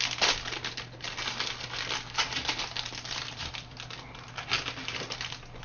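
Plastic snack wrapper crinkling and crackling as it is worked open by hand, a rapid, irregular stream of small crackles.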